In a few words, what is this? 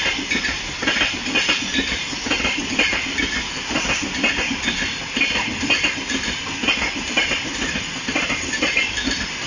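passenger train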